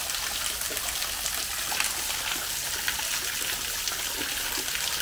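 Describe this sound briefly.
Water falling down a small waterfall: a steady hiss of water with many small splashes.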